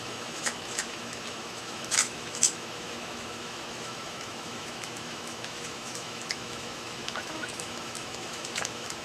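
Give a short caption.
Siamese cat licking purée from a squeeze-tube treat: soft, irregular wet tongue clicks and smacks.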